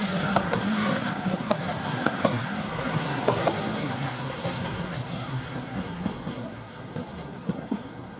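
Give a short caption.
Two-car KiHa 110 diesel railcar set passing slowly, its diesel engines rumbling louder as it comes close and fading as it moves off.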